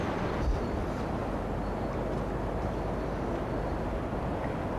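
Steady outdoor background noise of wind and a distant hum, with one dull thump about half a second in and a few faint high chirps.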